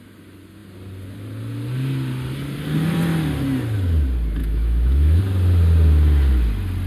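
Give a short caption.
Suzuki Jimny's 1.5-litre four-cylinder petrol engine revving up and down in surges, louder as it comes closer, with three climbs in pitch.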